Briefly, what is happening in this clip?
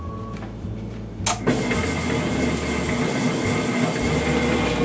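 Tilt-head electric stand mixer creaming butter and sugar: a knock as the head comes down.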